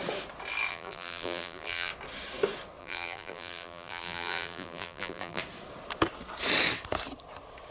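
Hand ratchet clicking in short runs as connecting rod cap bolts on an engine short block are run down, with a few sharp metal-on-metal knocks and one longer, louder run of clicks near the end.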